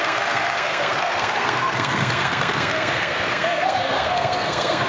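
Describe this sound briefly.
Live basketball game sound in an indoor arena: a basketball bouncing on a hardwood court under a steady wash of crowd voices.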